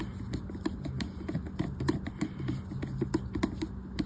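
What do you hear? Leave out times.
Screwdriver with a bent blade turning the handle-retaining screw inside a Zebco 33 spincast reel.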